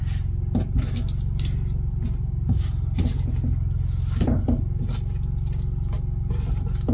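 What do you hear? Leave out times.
Raw chicken breasts being turned over by hand on a wooden cutting board.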